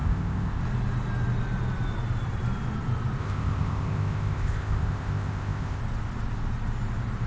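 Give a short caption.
Steady drone of a Solaris Urbino 18 articulated bus's Euro 6 diesel engine heard from inside the passenger cabin while riding.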